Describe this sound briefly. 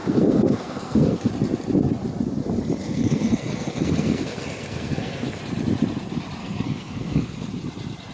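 Outdoor street ambience.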